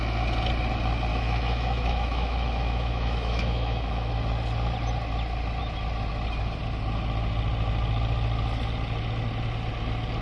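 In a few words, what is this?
tractor engine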